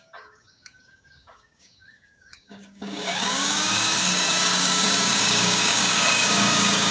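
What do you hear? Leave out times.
Handheld electric drill boring holes through a sheet-steel box.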